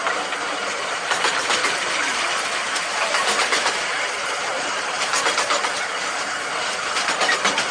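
15-inch gauge miniature railway carriages running along the track: a steady rumble and rush of wheels on rail, with irregular sharp clicks as the wheels pass over rail joints.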